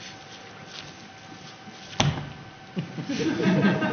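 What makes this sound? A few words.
knock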